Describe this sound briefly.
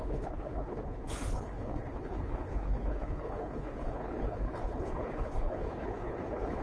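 Steady low engine and road rumble heard inside a moving truck's cab.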